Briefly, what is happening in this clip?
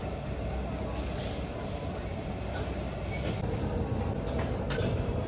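Street-food kitchen noise: a steady rushing roar.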